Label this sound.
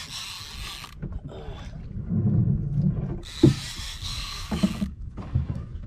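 fishing reel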